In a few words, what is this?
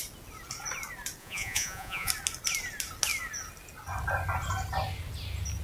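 birds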